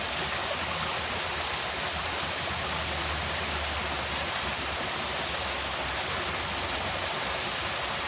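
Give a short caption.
Small rocky stream running over stones.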